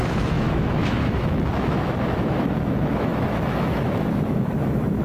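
Atomic bomb test explosion: a steady, heavy rumbling roar that carries on without letup after the blast, deepest at the low end.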